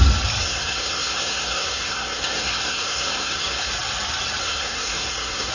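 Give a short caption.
Water running steadily from a faucet into a concrete utility sink.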